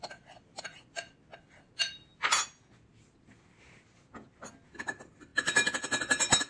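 Metal spoon clinking and scraping against a glass mixing bowl and a metal canning funnel as a flour mixture is spooned into a glass mason jar: scattered light clicks, one louder clink about two seconds in, and a rapid run of ringing clinks lasting about a second near the end.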